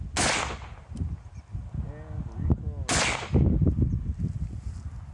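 Three rifle shots, roughly two and a half seconds apart, each a sharp crack with a short echo after it.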